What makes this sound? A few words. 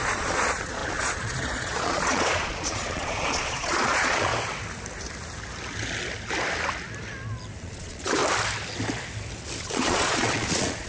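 waves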